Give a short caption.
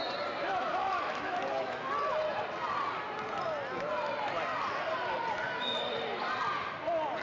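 A youth basketball game in a large hall: the ball bouncing on the court, many short sneaker squeaks, and indistinct voices, with short high referee whistle blasts several times.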